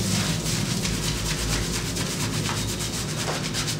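Fingers scrubbing shampoo lather into short hair on the scalp: faint, soft, wet rubbing strokes in a fast, even rhythm.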